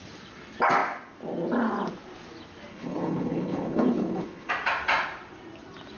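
Yorkshire terriers barking and growling. One sharp bark comes about a second in and is the loudest sound. A lower growl follows, running for a couple of seconds in the middle, and two quick barks come near the end.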